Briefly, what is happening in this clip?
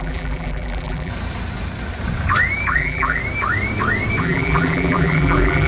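Heavy diesel earthmoving machinery running with a rattling, scraping clatter.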